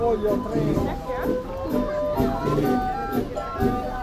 charles brigde prague - a walk over charles bridge
Prague, Czech Republic, 9 August 2008, 16:41